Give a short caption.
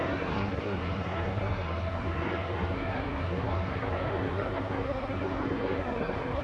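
Jet airliner engines at high power during a takeoff, a loud, steady rumble with a whine.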